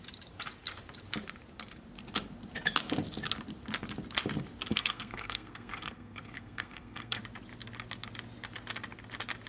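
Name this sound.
electrical outlet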